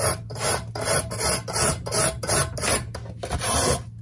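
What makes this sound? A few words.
metal scraping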